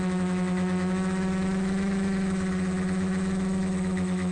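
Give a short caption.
Multirotor drone's electric motors and propellers buzzing at a steady pitch.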